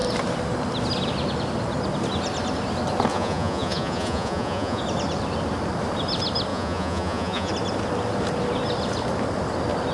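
Outdoor ambience: a steady low background noise with short groups of three to five quick, high chirps, repeating about once a second.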